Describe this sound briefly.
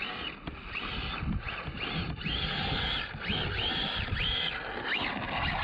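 Arrma Limitless RC car's brushless electric motor whining, rising and falling in pitch again and again as the throttle is worked, over road and tyre noise on asphalt.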